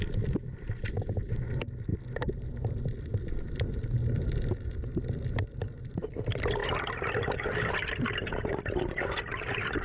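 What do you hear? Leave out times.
Sea water sloshing and gurgling, with many small clicks and knocks.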